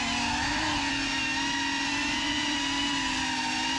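Brushless motors of a Geprc 5 FPV quadcopter whining in flight, several close pitches together. The pitch wavers for about the first second, then holds steady.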